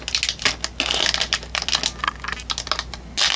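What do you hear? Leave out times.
Foil wrapper of a trading card pack crinkling and tearing as it is opened by hand.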